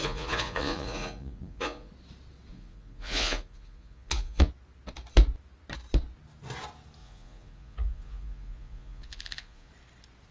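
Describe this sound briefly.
A vintage Corn Pop-O-Mat popcorn maker being taken apart: irregular clinks, rattles and scrapes of its rusty sheet-metal case and glass panel being handled.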